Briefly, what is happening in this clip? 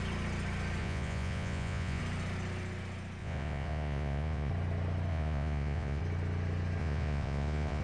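Toro Wheel Horse 520H garden tractor engine running steadily, just restarted after years of sitting.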